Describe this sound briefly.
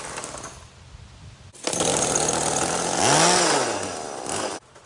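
Homelite 42cc two-stroke chainsaw engine powering a homemade scooter, revving as it pulls the rider along, with two short breaks.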